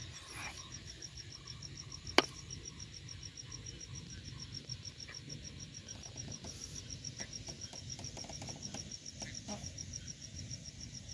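Night insects chirping faintly, a high, evenly pulsed trill at about four pulses a second, over a low rumble. One sharp click sounds about two seconds in.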